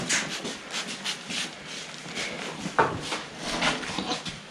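Hand pump spray bottle squirting onto a package of honeybees to calm them: a string of short hissing squirts, the loudest about three seconds in.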